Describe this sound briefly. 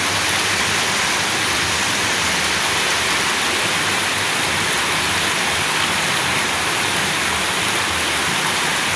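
Shallow stream water spilling over a low rock ledge and rippling through a rocky channel: a steady, unbroken rush of splashing water.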